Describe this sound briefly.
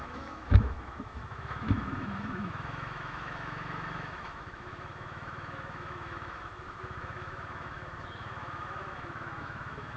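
A motorcycle engine running steadily while riding along a dirt lane.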